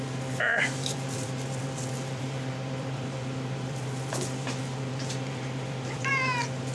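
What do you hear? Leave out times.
RagaMuffin kittens mewing.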